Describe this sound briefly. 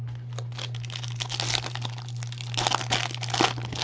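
Clear plastic wrapper of a basketball trading card pack crinkling and tearing as it is opened by hand.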